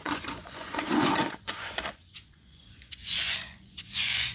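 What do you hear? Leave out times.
A wooden stick digging and scraping in wet sand: several rough, irregular scraping strokes.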